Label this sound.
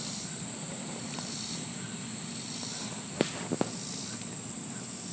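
insect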